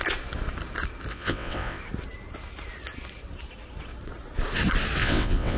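Footsteps on a concrete lane: a sharp step just after the start and a few light scuffs, then a few seconds with hardly any steps. Walking resumes near the end.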